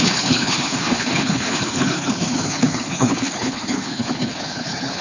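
Battery-powered three-wheeled ride-on toy motorcycle driving across grass, its electric motor and gearbox giving a steady whir that starts abruptly just after the opening and eases slightly later on.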